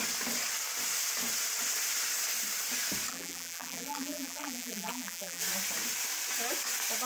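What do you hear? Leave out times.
Red curry paste sizzling as it fries in hot oil in a wok, stirred with a metal utensil that scrapes against the pan.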